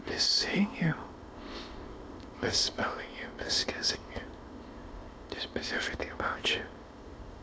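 A man whispering in three short phrases with pauses between them, with a few sharp clicks in the last phrase.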